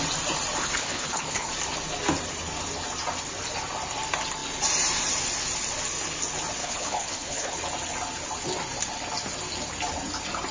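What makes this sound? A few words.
frying oil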